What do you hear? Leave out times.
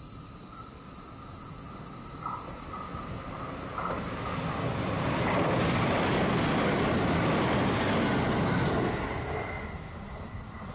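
An electric train approaching and passing close by.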